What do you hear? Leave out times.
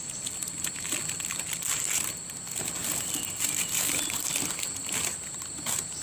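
Thin plastic strip crinkling and rustling in irregular crackles as it is wrapped and tied around a seedling's graft joint.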